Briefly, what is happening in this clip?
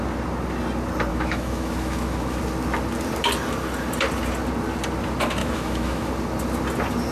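JCB 3DX backhoe loader's diesel engine running steadily under load as the backhoe digs and loads, with several sharp knocks and clatters of stone and gravel against the steel bucket and the tipper's body.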